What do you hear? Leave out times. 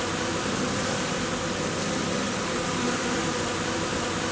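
Steady, unbroken hum of many honeybees buzzing together, with an airy hiss over it.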